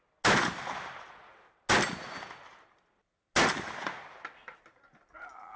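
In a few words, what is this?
shotgun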